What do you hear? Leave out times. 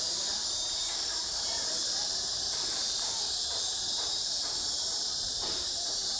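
Dense, steady, high-pitched chorus of insects shrilling in the trees, with fainter lower sounds beneath it.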